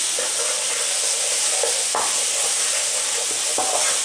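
Onion paste and spices sizzling in oil in a non-stick frying pan, stirred with a spatula that scrapes across the pan a few times.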